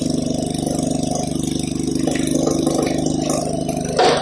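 Antique Maytag wringer washer running under its Maytag Model 72D two-stroke gasoline engine: a steady, rapid putter with a rattle. A single sudden knock sounds about four seconds in.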